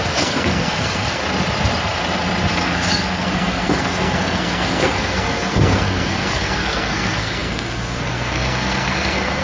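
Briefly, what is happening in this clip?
Rear-loader recycling truck's engine running as it moves and works, louder as it passes by.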